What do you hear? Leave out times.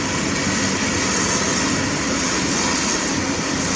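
Heavy diesel engines of a dump truck and an excavator running steadily.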